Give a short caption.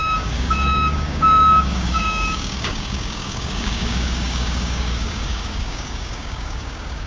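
Utility bucket truck's engine running steadily.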